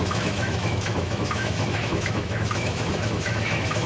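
Wet wipe folding and packaging machine running: a steady low hum with a fast, continuous clatter of small clicks from its moving parts.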